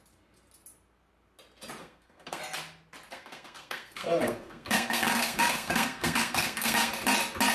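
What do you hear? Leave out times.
Lars Berg Spar 7 coin-flick gambling machine being played: coins clicking and clinking through the mechanism.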